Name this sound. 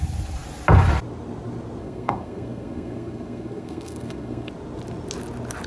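baking dish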